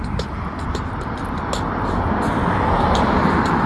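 A car passing on the road, its noise swelling steadily louder over a few seconds.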